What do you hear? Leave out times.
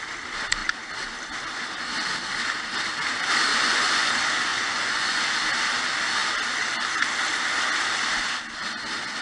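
Rushing, splashing water.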